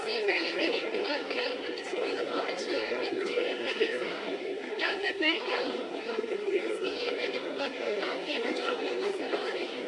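A woman talking into press microphones over steady crowd chatter.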